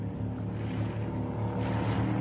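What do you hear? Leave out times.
Water ski race boats' engines running flat out as they pass.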